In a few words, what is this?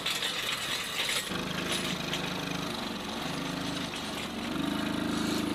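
tractor engine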